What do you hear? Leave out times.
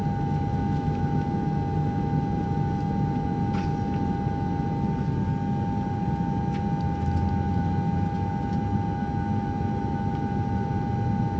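DJI Phantom 2 quadcopter's motors and propellers running at a steady, unchanging whine in flight, picked up by the GoPro mounted on the drone, over a low rumbling noise.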